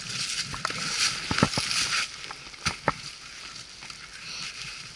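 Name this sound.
footsteps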